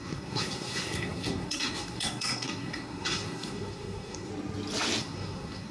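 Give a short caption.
Metal pots and a metal pan lid being handled and set down on a kitchen counter.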